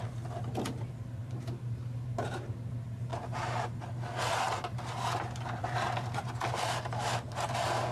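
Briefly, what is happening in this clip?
Hands handling and opening a clear plastic clamshell package: scattered clicks and scrapes.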